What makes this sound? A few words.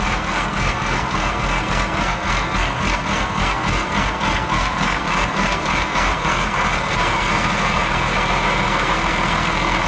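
tractor engine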